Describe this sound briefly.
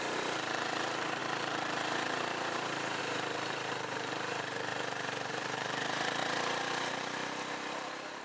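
A vehicle's engine running steadily at a constant pitch, with road noise, while driving along.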